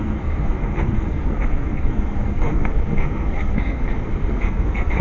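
Pencil sketching on paper: short scratchy strokes, some coming in quick runs, as lines are drawn.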